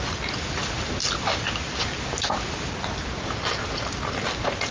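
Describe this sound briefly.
Close-miked biting and chewing of kimchi pancake: an irregular run of wet clicks and smacks from the mouth.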